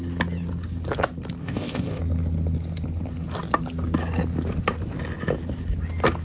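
A utensil stirring a large pot of menudo, with irregular clicks and knocks against the pot over a steady low hum.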